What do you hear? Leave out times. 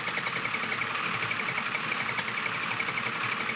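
Spin Master Sew Cool toy felting machine running: its battery-powered motor drives the felting needles rapidly up and down through two layers of felt, making a steady, fast-pulsing buzz.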